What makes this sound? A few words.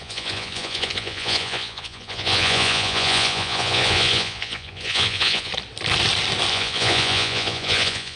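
plastic wrapper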